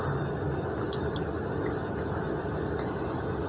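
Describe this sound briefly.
Steady low hum and hiss of a car interior while parked.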